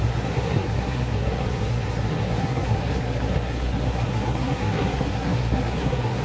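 Steady drone of a Piper Archer PA-28-181's four-cylinder Lycoming O-360 engine and propeller, heard from inside the cabin in flight, with no change in power.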